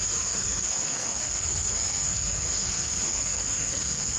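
Insect chorus in the forest: a steady, high-pitched drone that runs on without a break.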